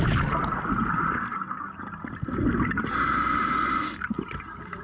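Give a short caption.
Scuba diver breathing through a regulator underwater.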